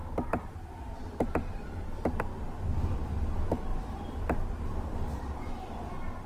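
A computer mouse button clicking about six times at irregular intervals, several of the clicks in quick pairs, over a low steady hum.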